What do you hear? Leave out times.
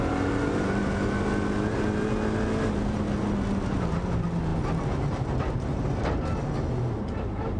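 Mitsubishi Lancer Evolution race car's turbocharged four-cylinder engine heard from inside the cabin, under hard track driving.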